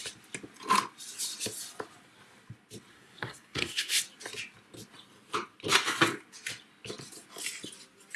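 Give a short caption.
Hands handling and sliding card stock and paper on a craft mat.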